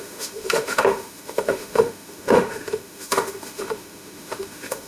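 Scattered plastic clicks and knocks, roughly one a second, as the main brush housing of a Roborock robot vacuum is pried and worked out of its plastic chassis by hand; the loudest knock comes about halfway through.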